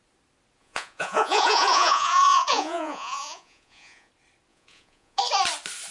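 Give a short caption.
Baby laughing in two bursts.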